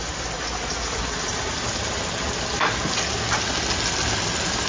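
Curry masala with onion and tomato sizzling in hot oil in a large aluminium pot, a steady sizzle that grows a little louder. A sharp knock comes about three seconds in, with a lighter one soon after.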